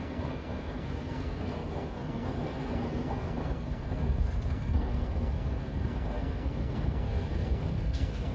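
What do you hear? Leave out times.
Express passenger train running on the line, with a steady rumble of wheels on rails.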